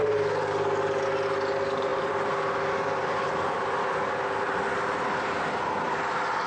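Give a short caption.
Empty coal hopper cars rolling steadily past on the rails, mixed with highway traffic noise.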